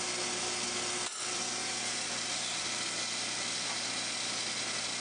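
Steady rushing hum of blacksmith-shop machinery running, with one sharp click a little over a second in.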